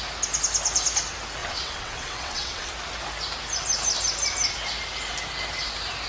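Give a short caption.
Birds chirping.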